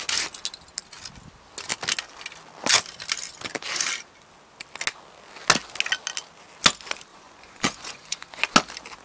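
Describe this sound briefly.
Lowa hiking boots stomping on a toy model car on concrete: a dozen or so sharp cracks and crunches at irregular intervals as the car body breaks apart, with scraping of fragments between stomps.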